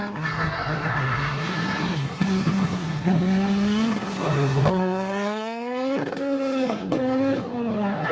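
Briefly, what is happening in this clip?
Rally cars driven flat out past the microphone one after another, their engines revving up and dropping back again and again through gear changes and lifts, with tyres skidding and squealing on the dusty stage road.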